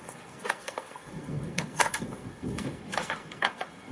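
Handling noise at a workbench: a string of sharp, light clicks and knocks at irregular spacing, with a low shuffling rumble starting about a second in.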